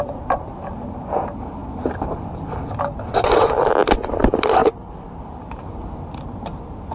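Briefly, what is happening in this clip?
PVC tubes of a tent frame being handled and pushed together: scattered scrapes and light clicks.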